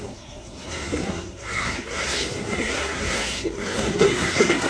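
Water buffalo being milked by hand into a steel pail: repeated squirts of milk hitting the pail, a rasping hiss with each pull of the teats.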